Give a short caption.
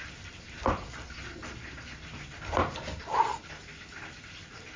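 Kitchen knife cutting through a salmon-topped sushi roll and knocking on a wooden cutting board.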